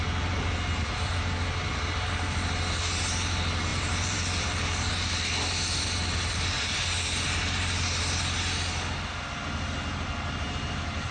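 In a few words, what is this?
diesel truck engine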